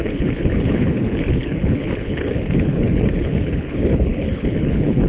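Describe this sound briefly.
Wind buffeting the microphone: a loud, continuous rushing rumble that swells and eases in gusts.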